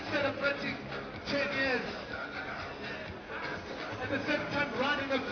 moving down 8th Ave, Bulawayo, Zimbabwe - Radio Dialogues's procession
The bin-aural soundscape recording was made on 8th Ave in Bulawayo on the occasion of a celebratory procession of the Radio Dialogue community in the inner city for the 10th anniversary of the conversational circle Bulawayo Agendas and the launch of the Ideas Festival in the city.
25 October 2012